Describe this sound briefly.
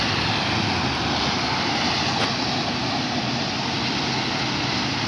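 Traffic on a wet street.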